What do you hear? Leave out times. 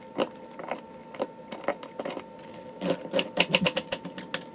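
Bok choy leaves rustling as they are handled in a plastic colander.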